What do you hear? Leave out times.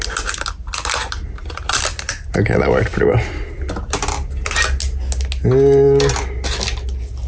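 Plastic shrink-wrap on a pack of photocards crinkling and clicking as it is slit with a craft knife and handled.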